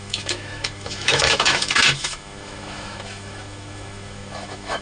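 A plastic watercolour palette and brush being handled and set aside on a desk: a few light clicks, then a short clatter about two seconds in.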